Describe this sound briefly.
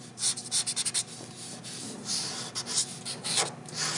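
Brush pen and marker strokes scratching and rubbing across drawing paper in quick, irregular flicks, as a figure is inked.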